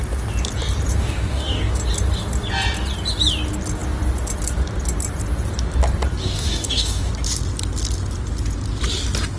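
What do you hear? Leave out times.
Small metallic clicks and clinks of vegetables and fish being cut on a boti, a curved floor-mounted blade, scattered throughout.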